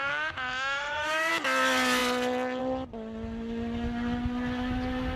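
Drag racing engine accelerating at high revs, its pitch climbing and then dropping at gear changes about half a second, a second and a half and two and a half seconds in, holding a steady high note in between.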